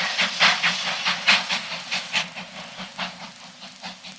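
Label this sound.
steam train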